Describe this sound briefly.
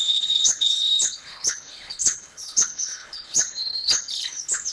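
Golden lion tamarins calling: a fast run of high-pitched chirps and clicks.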